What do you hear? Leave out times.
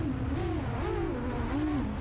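Brushless motors and propellers of a 7-inch FPV quadcopter whining in flight, the pitch rising and falling with throttle.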